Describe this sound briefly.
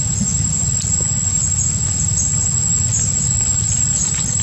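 Steady high-pitched drone of insects trilling, with scattered faint clicks. A few short, faint pitched calls stand out.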